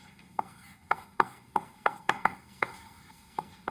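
Chalk writing on a blackboard: about ten sharp, irregular taps and short strokes as letters of a formula are written, the busiest stretch in the middle.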